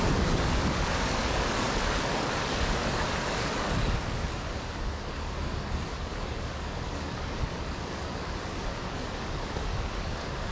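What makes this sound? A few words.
river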